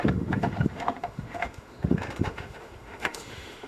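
Irregular light metal clicks and knocks of a Gravely tractor's high-low planetary gear assembly being worked by hand against the transmission housing to line up its gears and pins, with a sharper click a little past three seconds.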